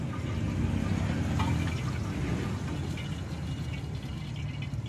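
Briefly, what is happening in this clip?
Oil sizzling in a small frying pan on a gas burner, with a metal spatula scraping, over a steady low rumble.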